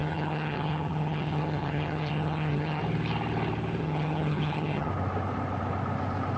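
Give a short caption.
Single-engine light aircraft's engine and propeller droning steadily in flight.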